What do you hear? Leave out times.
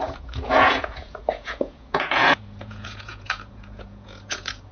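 Cardboard and paper cable-wrap packaging being handled.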